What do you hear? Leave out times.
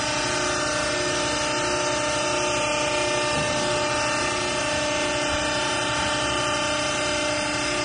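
Hydraulic power unit of a vertical clothing baler running with a steady hum.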